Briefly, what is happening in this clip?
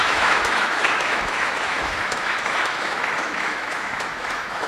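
Audience applauding, the clapping gradually dying away.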